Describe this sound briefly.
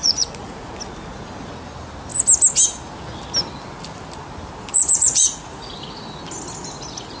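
Songbirds calling.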